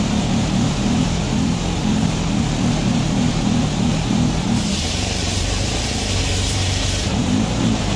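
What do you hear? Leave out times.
Circular sawmill running, its engine at a steady pitch.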